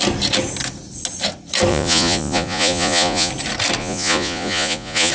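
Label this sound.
scraper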